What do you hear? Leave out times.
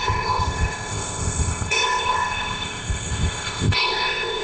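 Baldwin steam locomotive No. 26 and its passenger coaches rolling past, with a low rumble of wheels on the rails.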